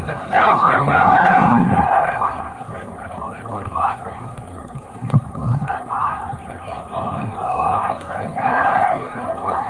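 Indistinct calls and chatter of several overlapping voices from players and spectators at an outdoor soccer game, with one sharp knock about five seconds in.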